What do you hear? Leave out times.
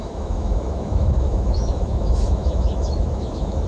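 Birds chirping now and then, a few short rising and falling calls, over a low, uneven rumble.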